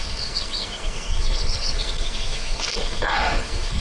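Small songbirds singing in quick trills and chirps over a low rumble on the microphone. About three seconds in, a sharp click and then a short splash as a small hooked fish thrashes at the water's surface.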